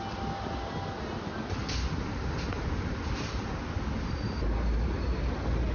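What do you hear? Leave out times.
Street traffic noise beside a busy road.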